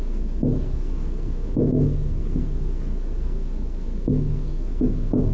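A marker writing on a whiteboard: about seven short, irregular taps and knocks as the strokes and dots go down, a few with a brief low ring from the board, over a steady low hum.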